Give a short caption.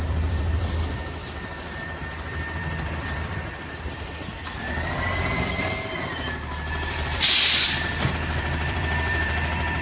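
Front-loader garbage truck's diesel engine idling steadily, with several short, sharp air hisses from its air brakes.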